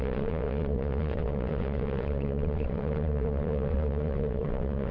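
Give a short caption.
Wind rumbling steadily over the microphone of an action camera on a bicycle descending at about 50 km/h, with tyre noise on asphalt.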